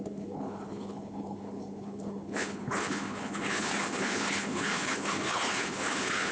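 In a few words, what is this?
couscous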